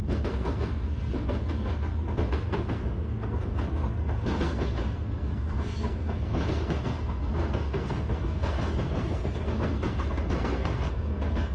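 Freight train under way, heard from the platform between covered hopper wagons: a loud, steady rumble of wheels on rail with constant rattling and clicking of the wagon's running gear and fittings.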